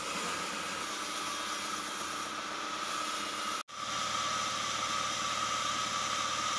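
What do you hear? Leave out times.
Sawmill machinery running steadily: the band saw mill's drive engine.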